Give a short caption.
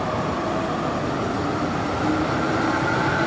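Electric train running on rails, its wheel and motor noise getting steadily louder.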